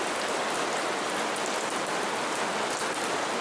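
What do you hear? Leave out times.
Steady light rain falling.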